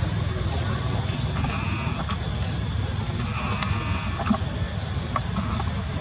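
Steady high-pitched drone of insects in the forest, with a few faint ticks over it; the sound cuts out abruptly near the end.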